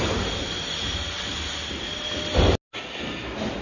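Steady whirring hum of a hybrid solar inverter's cooling fans. A short louder noise comes just before the sound cuts out briefly about three-quarters of the way through.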